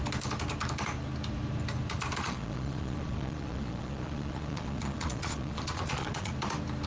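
Typing on the Macintosh IIcx's keyboard: about four short flurries of keystrokes, over a steady low hum.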